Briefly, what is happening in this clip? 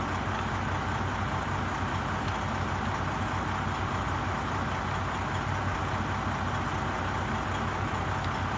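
A machine running steadily and unchanging, with a constant hum, like an engine idling.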